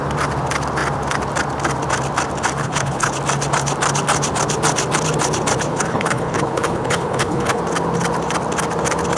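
Knife blade scraping silver birch bark into fine shavings for fire-lighting tinder, in quick, even strokes about three or four a second, thinning out near the end.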